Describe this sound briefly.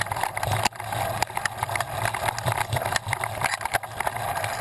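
Mountain bike ridden over a rough dirt trail, heard from a camera on the bike or rider: a steady rushing noise with constant small knocks and rattles from the bumpy ground.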